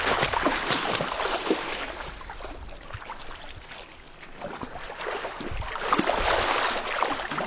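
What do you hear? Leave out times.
A hooked salmon thrashing and splashing at the surface of a shallow river as it is played in, over the running current.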